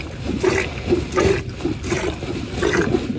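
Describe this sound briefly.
Hand milking a Jersey cow.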